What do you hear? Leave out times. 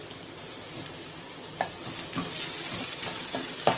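Chopped onions sizzling steadily in hot oil in a stainless steel kadai as they are stirred with a perforated metal spoon.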